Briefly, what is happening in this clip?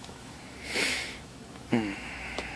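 A man sniffs, makes a brief low murmur that falls in pitch.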